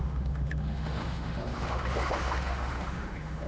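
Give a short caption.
Underwater ambience soundtrack.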